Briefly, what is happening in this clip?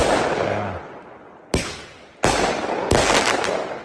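Consumer firework cake with brocade-to-red-mine effects firing shot after shot.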